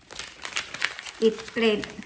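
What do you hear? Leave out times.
A large sheet of pattern-drafting paper rustling and crinkling under the hands as it is pressed and shifted, a quick run of short crackles.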